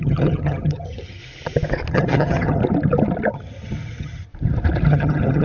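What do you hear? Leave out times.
Underwater breathing through a regulator.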